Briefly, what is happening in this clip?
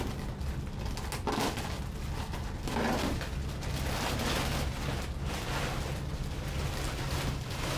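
Clear plastic sheeting crinkling and tearing as it is pulled off an engine block and bunched up by hand, in irregular bursts.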